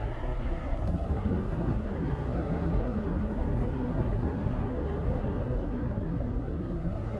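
Motorcycle riding at road speed, heard from on the bike: the engine runs steadily under continuous wind and road noise.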